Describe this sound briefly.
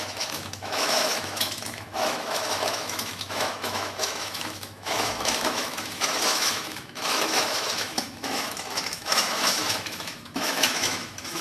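Crisp-fried plantain pieces tipped from a steel bowl into a steel pan of hot jaggery syrup and stirred with a steel spoon: a run of clattering, rustling bursts with short breaks between them.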